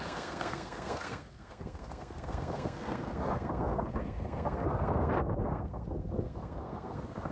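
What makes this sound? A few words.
wind noise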